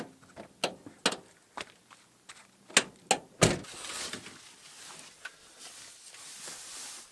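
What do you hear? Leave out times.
A string of knocks and clunks as things are handled inside a campervan.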